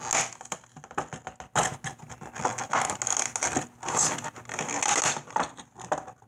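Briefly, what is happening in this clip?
Clear plastic blister packaging crackling and crinkling in irregular bursts, with sharp clicks, as it is bent and pried open by hand.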